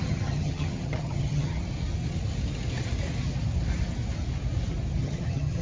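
A steady low rumble, with one sharp knock at the very start.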